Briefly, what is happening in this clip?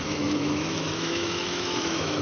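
Electric stick blender running in a pot of thick lentil-and-chicken haleem, puréeing it, its motor pitch wavering as the load changes.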